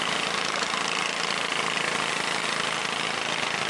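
Engines of traditional fishing boats running steadily as the boats pass close by, over a steady rush of water.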